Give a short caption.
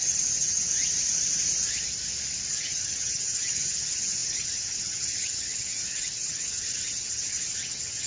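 Chorus of cicadas.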